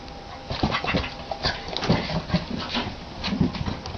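Two young dogs, a bulldog puppy and a Basset Hound x Pug, play-fighting: short dog vocalisations and scuffles in quick succession from about a second in, the loudest near the end.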